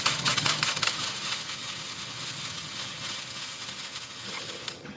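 MIG/MAG (GMAW) welding arc crackling and sizzling, loud and irregular at first while voltage and wire feed speed are not yet balanced, then settling into a steadier, quieter sizzle as the plate warms, and stopping about five seconds in.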